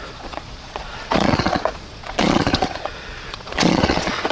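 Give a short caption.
Gasoline chainsaw cutting into a dead Osage orange limb. After a few short knocks.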